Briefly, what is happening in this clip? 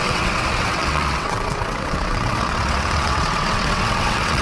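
Truck engine running steadily, the engine sound for a toy tow truck towing a derailed toy train.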